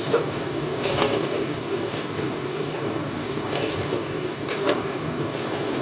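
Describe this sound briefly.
Onion-and-spice masala sizzling as it fries in a steel kadai, while a metal spatula stirs it and scrapes and clinks against the pan at irregular moments throughout.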